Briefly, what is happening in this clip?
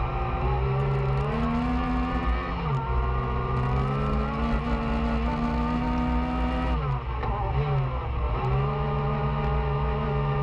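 Yamaha YXZ1000R's three-cylinder engine running hard, heard from inside the cockpit.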